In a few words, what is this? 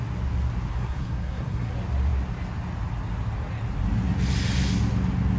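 truck engine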